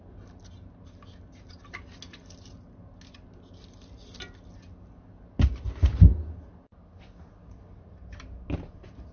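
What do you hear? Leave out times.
Handling noise from a graphics card being turned over in the hands and set down: scattered clicks, rustles and light knocks.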